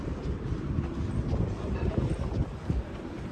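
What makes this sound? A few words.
wind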